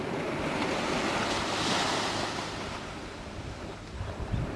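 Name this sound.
ocean waves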